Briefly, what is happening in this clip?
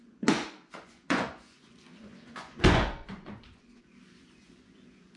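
Irregular clanks, knocks and scrapes of heavy steel parts being handled and fitted: a rear bumper and swing-out tire carrier going onto a Jeep.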